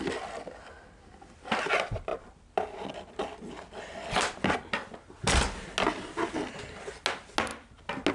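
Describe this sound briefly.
Plastic mini hockey sticks knocking a small ball and clacking on a wooden floor during knee hockey play: an irregular run of sharp knocks.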